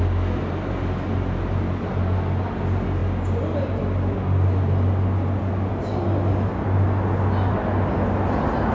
대한민국 서울특별시 서초구 방배4동 882-36 - Seoripul Tunnel
Bangbae-dong, Seoripul Tunnel.
서리풀 터널